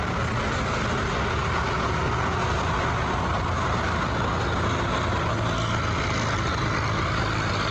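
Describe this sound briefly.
Boeing 767-300 freighter's twin turbofan engines running steadily at low thrust as the jet taxis and lines up on the runway.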